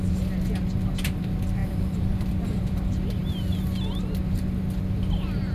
Hongqiao Airport, Shanghai - Inside the plane
Inside the plane, Aircraft interior voice broadcast message, Binaural recording, Zoom H6+ Soundman OKM II